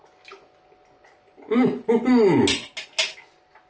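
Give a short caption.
A man humming a closed-mouth "mmm" of appreciation while chewing a mouthful of sweet and sour sauce.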